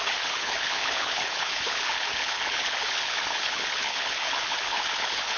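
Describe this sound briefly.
Shallow rocky stream running over stones and small cascades: a steady rush of water.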